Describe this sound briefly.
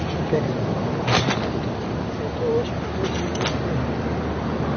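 Light handling of a wooden pole frame.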